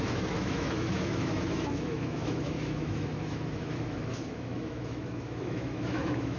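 Steady low drone of a ferry's engines, heard from its passenger deck, with a few light knocks near the end.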